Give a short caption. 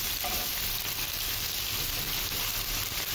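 Sliced onions dropped into hot oil in a non-stick frying pan.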